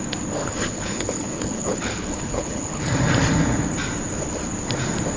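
A pen scratching faintly on paper in short writing strokes, over a steady high-pitched tone.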